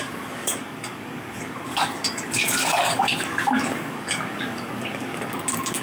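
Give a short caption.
Hilsa fish head frying in hot oil in a kadai.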